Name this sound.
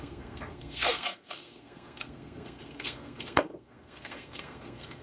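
masking tape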